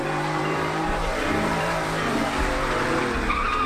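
Pickup truck doing a burnout, its engine held at high revs that rise and fall, with the spinning tyres squealing on the pavement.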